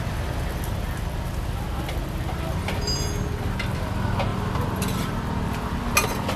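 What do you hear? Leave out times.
Roti cooking on a flat steel griddle, with metal spatulas clinking as a roti is flipped, over a steady low background hum.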